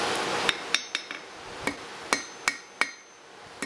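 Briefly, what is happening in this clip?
Hand hammer striking a thin red-hot steel rod on a steel anvil.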